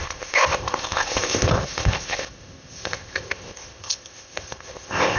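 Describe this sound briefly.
Handling noise of small plastic car accessories being fitted and unpacked: irregular clicks, knocks and scrapes.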